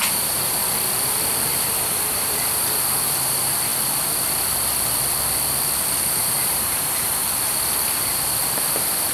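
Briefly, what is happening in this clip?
Steady, high chorus of crickets at night, unbroken throughout.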